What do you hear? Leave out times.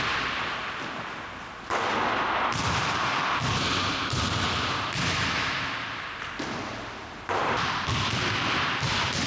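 A basketball thudding on a hardwood gym floor and off the hoop during jump-shot practice.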